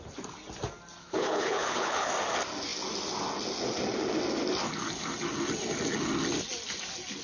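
Garden hose spraying water onto a carpet laid on the ground to wash it: a steady rush of water that starts abruptly about a second in.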